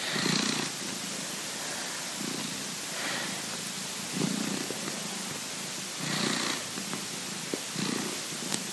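A domestic cat purring faintly while it kneads and suckles a fleece robe, the purr swelling and easing every second or two with its breathing.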